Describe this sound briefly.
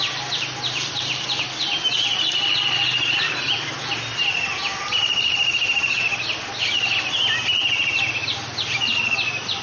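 Forest insects.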